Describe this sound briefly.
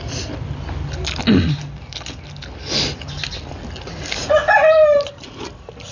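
Close-up eating sounds: a person chewing and biting into a meal of pork and rice, with small clicks and smacks.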